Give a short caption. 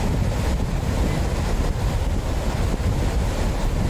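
Lidder River, a shallow mountain river, rushing over rocks in whitewater rapids: a loud, steady rush. Wind is rumbling on the microphone.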